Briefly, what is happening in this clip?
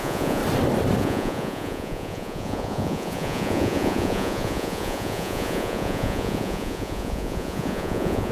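Surf breaking on a sandy beach, with wind buffeting the microphone.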